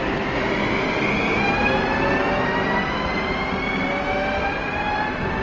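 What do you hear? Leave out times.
NS double-deck electric train pulling away, its traction motors whining in several tones that rise steadily in pitch as it speeds up, over a rumble of wheels.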